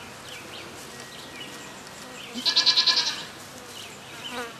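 A Nigerian dwarf goat gives one short, high, quavering bleat about two and a half seconds in.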